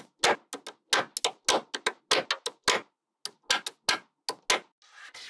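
Small neodymium magnetic balls clicking sharply as they snap onto a sheet of magnet balls, many clicks in quick irregular succession. Near the end the clicking stops and a softer rubbing and rattling follows as fingers press along the rows of balls.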